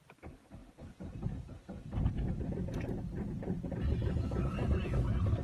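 Peugeot 407's 1.6 HDi four-cylinder turbo-diesel cold-started at −14 °C, heard from inside the cabin: irregular clicks while it cranks, then it catches about two seconds in and keeps running steadily. A short high beep sounds near the end.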